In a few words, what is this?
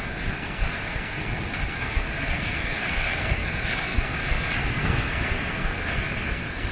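wind noise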